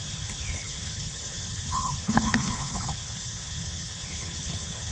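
A few short, high chirping animal calls over a steady high hiss, with a quick run of clucking calls and clicks about two and a half seconds in.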